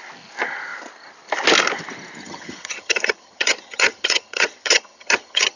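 A truck cab door shuts with one solid knock a couple of seconds in. Then the 2007 Freightliner's freshly repaired paddle door handle and lock mechanism click sharply about a dozen times, two or three clicks a second, as the latch is worked.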